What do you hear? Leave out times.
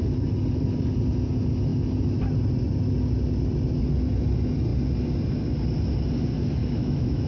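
Cabin noise of an ATR 72 turboprop airliner on approach: the engines and propellers give a loud, steady low drone with a constant hum running through it, heard from inside the cabin.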